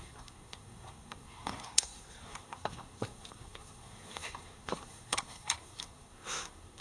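Flat-blade screwdriver working the screws of the automatic choke housing on an Autolite 4100 carburetor: faint, irregular metal clicks and scrapes.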